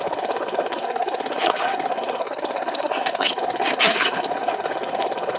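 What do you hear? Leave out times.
A steady motor hum that does not change in pitch or level. Over it come a few sharp clicks and knocks.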